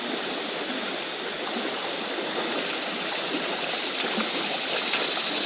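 Shallow river water flowing steadily: a soft, even rush of running water.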